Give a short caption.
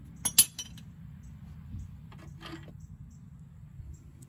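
Hammer blows on a steel punch driving the lower shock-absorber mounting bolt out of its bracket.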